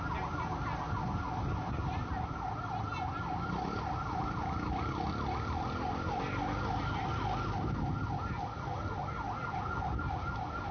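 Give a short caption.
Fire truck siren sounding a rapid, unbroken warble, over a low engine rumble.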